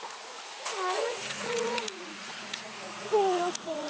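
A low, steady growl from a large animal, starting about one and a half seconds in and holding to the end, under high-pitched voices.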